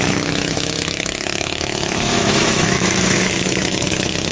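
Several racing riding lawn mowers' small engines running together at speed, their overlapping engine notes shifting in pitch as they pass.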